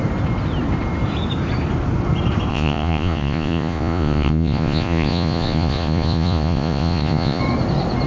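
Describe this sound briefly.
Several birds calling: rapid high trills and short repeated notes, over a steady low rumble.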